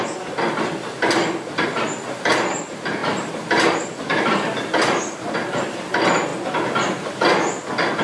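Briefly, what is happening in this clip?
Gold-ore stamper battery running, its cam-lifted iron stamps dropping in a steady, even rhythm of heavy impacts, with water washing through the mortar box between the strikes.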